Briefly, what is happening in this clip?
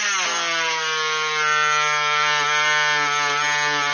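Handheld rotary die grinder with a carbide bit, cutting through a metal rod: a steady high motor whine that settles slightly lower in pitch as the bit bites into the rod.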